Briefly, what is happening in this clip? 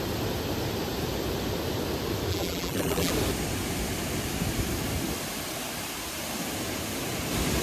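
Water rushing out through an open dam gate in a heavy flow as silt and debris are flushed from the reservoir.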